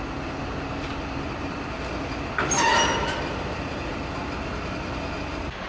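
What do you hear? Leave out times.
Diesel locomotive of the ACTS 7100 series running with a steady engine hum.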